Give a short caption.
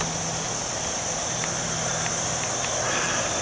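Steady outdoor insect chorus, a continuous high-pitched chirring, with a faint low hum beneath it.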